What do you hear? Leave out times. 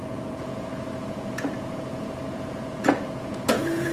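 Sharp, scattered clicks as a Chevy small-block's HEI distributor with a magnetic pickup is rocked by hand with the engine stopped: each time the pickup fires, it triggers the timing light and, it sounds like, the fuel injectors.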